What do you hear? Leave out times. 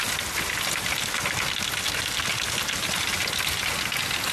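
Food sizzling and crackling in hot oil in a frying pan.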